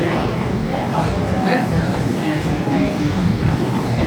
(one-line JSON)
{"title": "Montreal: Berri-UQAM bus terminal - Berri-UQAM bus terminal", "date": "2009-02-22 06:00:00", "description": "equipment used: Zoom H2", "latitude": "45.52", "longitude": "-73.56", "altitude": "27", "timezone": "America/Montreal"}